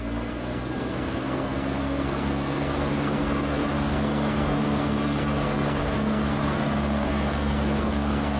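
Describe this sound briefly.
Powered attic vent fan just switched on for the first time.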